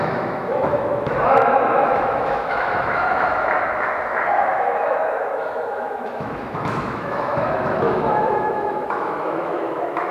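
Volleyball players calling and shouting to each other in an echoing sports hall, with sharp thuds of the ball being hit or striking the floor at the start and again around seven seconds in.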